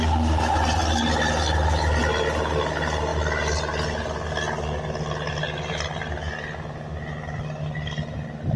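Cessna 172S Skyhawk SP's four-cylinder Lycoming engine and two-blade propeller at takeoff power as the plane climbs out and away, the drone fading steadily as it recedes. A brief knock comes near the end.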